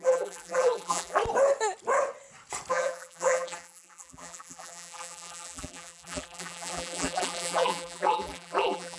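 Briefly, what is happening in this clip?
Yellow Labrador retrievers barking: a quick run of short barks, a pause.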